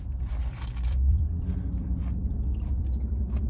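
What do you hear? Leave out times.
A person chewing a bite of crisp lettuce-wrapped burger close to the microphone.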